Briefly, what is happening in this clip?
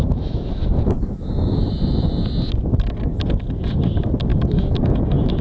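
Wind buffeting the microphone, with scattered sharp clacks and knocks of loose rock blocks shifting and striking each other underfoot as hikers scramble over talus.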